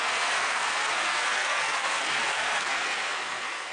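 A large audience applauding, a dense steady clatter of many hands clapping that slowly dies down toward the end.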